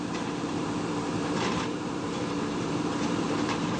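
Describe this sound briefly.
Diesel engines of JCB 3DX backhoe loaders running steadily under load.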